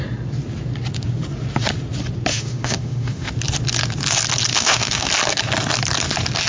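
Foil wrapper of a 2014-15 Upper Deck Masterpieces hockey card pack being torn open and crinkled by hand. There are a few light clicks of card handling first, and the crinkling takes over about three and a half seconds in.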